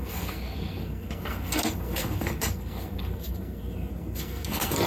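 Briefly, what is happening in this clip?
Irregular rustling and scattered clicks and taps of a stiff canvas purse being handled and shifted into place at a sewing machine.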